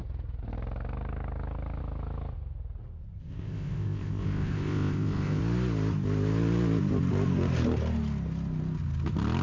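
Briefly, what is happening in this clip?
Can-Am Renegade ATV engine revving hard and dropping back again and again as it is ridden along a sandy trail, heard from on board.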